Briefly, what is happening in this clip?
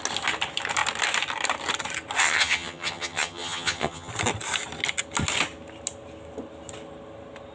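Cardboard box and plastic blister packaging being handled and opened by hand.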